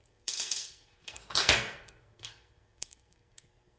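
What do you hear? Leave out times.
Hand ratchet clicking in several quick runs as the bolts holding the gas tank onto the blower housing of a Briggs & Stratton lawn mower engine are undone, with single clicks and taps of the tool in between.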